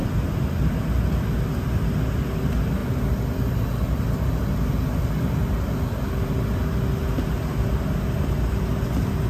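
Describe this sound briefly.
Steady drone of a jet airliner's engines and rushing air heard inside the passenger cabin in flight, with a steady hum running through it.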